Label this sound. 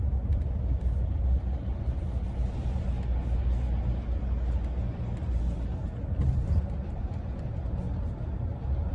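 car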